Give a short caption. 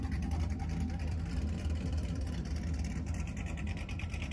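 Low, steady rumble of idling vehicle engines.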